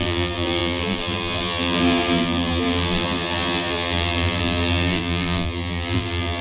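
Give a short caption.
Honda NX250's single-cylinder four-stroke engine running under way on a dirt trail, its note rising and falling repeatedly with throttle and gear changes, over a steady rush of wind and tyre noise.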